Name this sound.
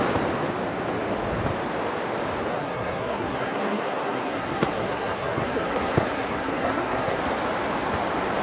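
stream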